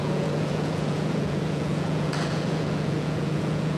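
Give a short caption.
Steady low hum over a constant background noise.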